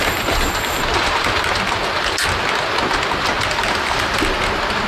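A light switch clicking off once, a single sharp click a little over two seconds in, over faint room hiss.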